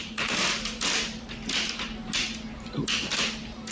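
A string of irregular light taps and clicks, roughly two a second, over a steady low electrical hum.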